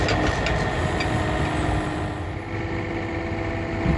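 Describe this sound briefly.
Yanmar CBL40 backhoe's diesel engine running steadily while the hydraulic arm digs.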